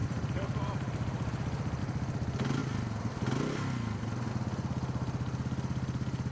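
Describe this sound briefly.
Yamaha 225DR three-wheeler's two-stroke single-cylinder engine, just pull-started cold on choke.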